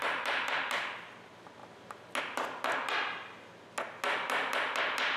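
Small steel screwdriver tapping and prying at a rusted ratchet's gear-and-pawl assembly: sharp metallic clicks with a short ring, about four a second, in three runs. The mechanism is frozen with rust.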